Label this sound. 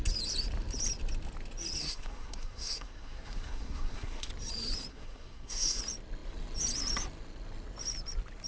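sail hoist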